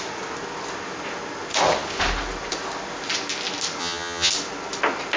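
Wooden venetian blind being let down from its head rail: a string of separate clacks and knocks from the slats and mechanism, the loudest about two seconds in and another near the end.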